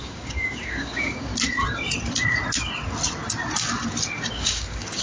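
Dry hydrangea stems being pruned by hand: a scattered run of short, sharp clicks and snaps as dead wood is cut and handled. Faint bird chirps can be heard behind.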